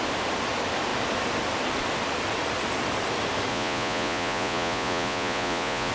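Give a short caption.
Steady, even rushing noise with no change in level or pitch.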